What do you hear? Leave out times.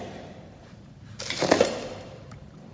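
Handling noise of a ceiling fan's plastic cover and parts.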